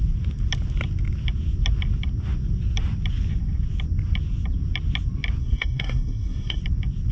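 Wind rumbling on the microphone, with a run of small sharp ticks at irregular spacing, about two or three a second.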